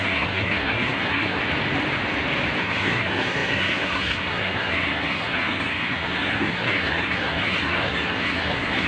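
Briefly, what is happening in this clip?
Freight train of tarpaulin-covered wagons passing close by along the track, loud.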